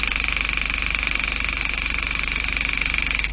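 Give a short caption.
A homemade motor-driven hand engraving machine hammering a 120° carbide graver into 304 stainless steel.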